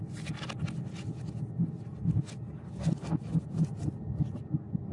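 Paper and plastic packaging rustling and being handled on a wooden desktop, with irregular clicks and a run of soft knocks in the second half.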